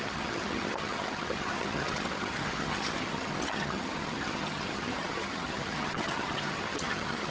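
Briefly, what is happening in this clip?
Steady rushing of flowing stream water, with a few short sharp clicks and knocks scattered through.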